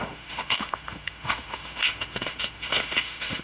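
Comic book pages being turned by hand: a run of paper rustles and crinkles, with one sharper snap a little past one and a half seconds in, stopping shortly before the end.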